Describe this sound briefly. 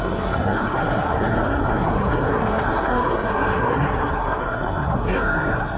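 Water rushing and spraying as a foam mat slides down a mat racer water slide lane and into the run-out pool.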